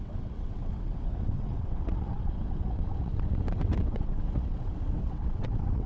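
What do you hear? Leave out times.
Motorcycle running along at road speed, a steady low rumble mixed with wind rushing over the microphone.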